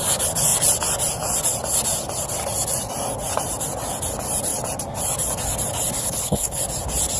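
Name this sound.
sandpaper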